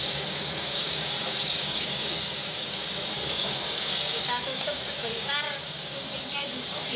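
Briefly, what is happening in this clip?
Sliced squid, chillies and spice paste sizzling in a hot aluminium wok: a steady frying hiss as the mix is stirred with a metal spatula.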